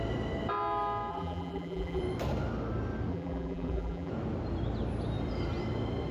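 E231 series commuter train sounding its horn once, a single pitched blast of about a second, as a departure warning. A brief sharp noise follows about a second and a half later over the train's steady hum as it stands at the platform.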